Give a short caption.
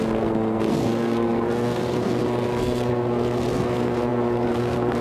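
Electric motor and propeller of an EasyStar II RC model plane, heard from its onboard camera in flight, humming steadily over a hiss of rushing air.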